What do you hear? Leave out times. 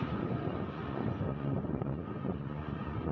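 Express passenger train running, heard from beside the coach: a steady, loud rush and rumble of wheels on the rails and moving air.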